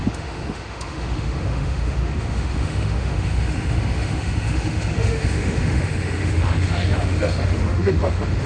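Busy city street: a steady low rumble of road traffic, with passers-by talking nearby, their voices more prominent in the second half.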